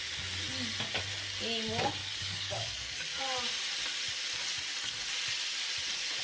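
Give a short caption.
Live huhu grubs dropped into hot melted butter in a cast-iron frying pan, sizzling steadily.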